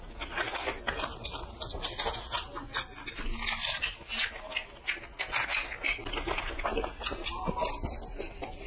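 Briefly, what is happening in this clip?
Two people biting into and chewing egg rolls, a run of irregular small clicks and smacks of eating.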